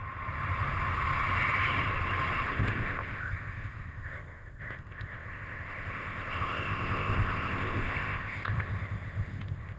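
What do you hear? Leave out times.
Wind rushing over the camera microphone of a paraglider flying fast and low.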